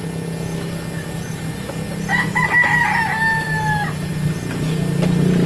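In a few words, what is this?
rooster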